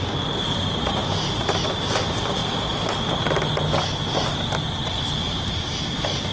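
Night insects trilling in a steady, continuous high-pitched chorus, with scattered short crackles and rustles, clustered about halfway through and again near the end.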